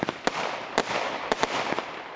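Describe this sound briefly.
Weco Midnight Madness 167-shot compound firework battery firing: a dense, rapid run of shots and bursts.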